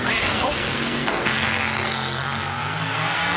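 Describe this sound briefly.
Mega truck engines revving hard in a race, their pitch rising and falling again and again through the throttle, with voices mixed in.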